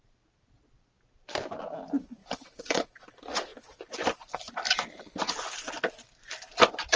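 A small cardboard product box being opened and its contents unpacked by hand. A quick, busy run of rustles, scrapes and crinkles starts about a second in, after a near-quiet start.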